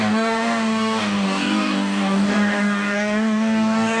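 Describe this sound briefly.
Peugeot 106 race car's engine at high revs, its note rising steadily.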